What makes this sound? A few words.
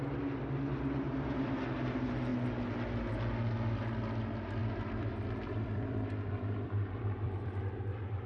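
propeller aircraft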